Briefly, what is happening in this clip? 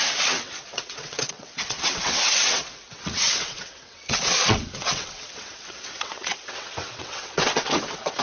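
Rustling and rubbing of motocross riding gear (cloth bags, boots, knee braces) being handled close to the microphone, in irregular bursts with several sharp knocks.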